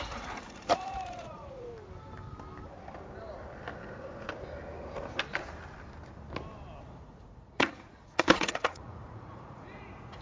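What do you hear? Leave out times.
Skateboards rolling on concrete, with the sharp clacks of boards popping and landing several times across a few separate clips. In the first part a steady high whine runs under the rolling and stops abruptly at a cut.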